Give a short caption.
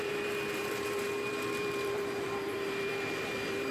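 Upright vacuum cleaner running with a steady motor whine as it is pushed along.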